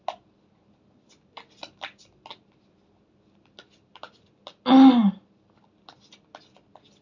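Tarot cards being shuffled by hand: scattered soft clicks and flicks of the cards. About four and a half seconds in, a short vocal sound from the shuffler, falling in pitch, is the loudest thing.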